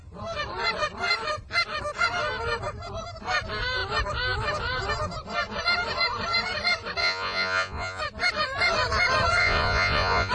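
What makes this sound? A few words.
geese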